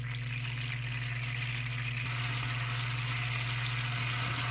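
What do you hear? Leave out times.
Soy-based sauce sizzling and bubbling in a frying pan, stirred with a plastic spatula.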